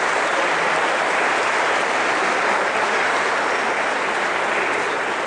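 Audience applauding, a steady crowd clapping that begins to die away near the end.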